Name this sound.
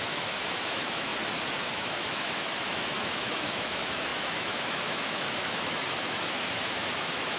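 waterfall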